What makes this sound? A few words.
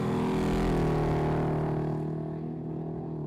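race car engine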